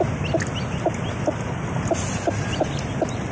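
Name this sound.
chicken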